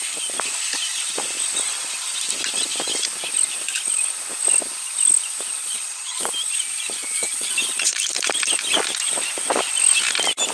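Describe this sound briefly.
Bush ambience: scattered crackles and snaps.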